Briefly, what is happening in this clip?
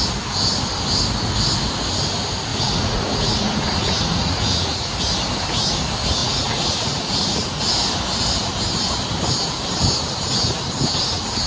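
Insects chirring in a steady, high-pitched, rapidly pulsing chorus over a low background hum.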